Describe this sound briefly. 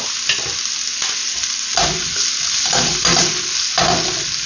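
Diced onion, red pepper and broccoli sizzling in oil in a nonstick skillet while a spatula stirs them.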